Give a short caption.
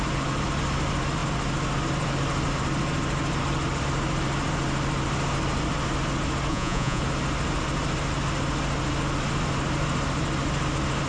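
Helicopter in flight, heard from on board: the rotor and engine make a loud, unchanging drone with a strong constant low hum.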